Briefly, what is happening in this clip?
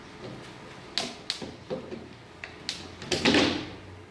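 Panels of a tool-less knock-down baby rocking crib being pulled apart and handled on a wooden workbench.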